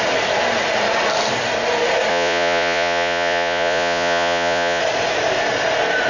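Radio-controlled model excavator's electric motors whirring steadily as it digs and tips wood chips. Two short rustles cut in, about a second in and near the end.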